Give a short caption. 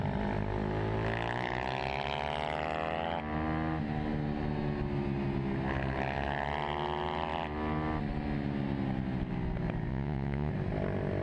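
Mini GP motorcycle engine heard from onboard, revving hard through a lap. Its pitch climbs as the bike accelerates out of each corner and drops away on braking into the next, over and over.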